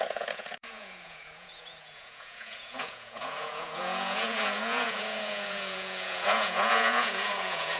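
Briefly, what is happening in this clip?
Rally car engines revving hard and dropping back in pitch through gear changes, with tyre noise on the loose surface, growing and fading as the cars come through the bend.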